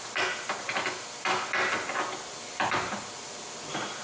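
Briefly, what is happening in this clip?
Scattered clicks and knocks of a pneumatic rivet gun and peel rivet against a plastic panel as the rivet is lined up and pushed into its hole.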